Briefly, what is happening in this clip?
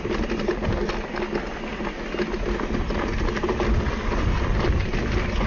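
Mountain bike rolling down a dirt trail: tyre noise and the bike rattling over bumps, with many small knocks over a steady hum.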